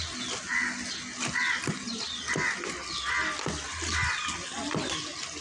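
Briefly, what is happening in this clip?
Wooden spoon stirring chunky beef stew in an aluminium pot, with many sharp knocks and scrapes against the pot. Short animal calls come and go in the background.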